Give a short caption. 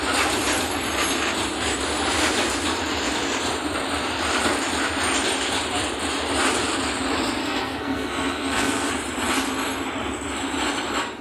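Falns hopper wagons of a long freight train rolling past, their wheels giving a steady rolling noise full of clicks and metallic clatter.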